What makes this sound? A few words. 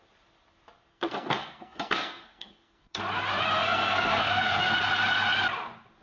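food processor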